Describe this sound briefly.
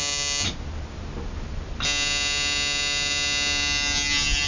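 1998 Mickey Sharpz micro-dial coil tattoo machine running with a steady buzz.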